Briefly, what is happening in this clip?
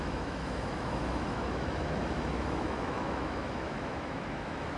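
A Bombardier Flexity Outlook streetcar running toward the listener on its street track, amid steady road traffic noise with a deep rumble.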